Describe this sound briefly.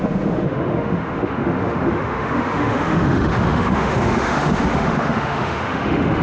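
Steady rushing noise like wind on the microphone, with a faint low drone beneath it.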